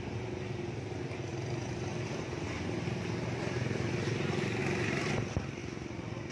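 Motor scooter engine running steadily at close range, with street traffic noise; a single sharp knock about five and a half seconds in.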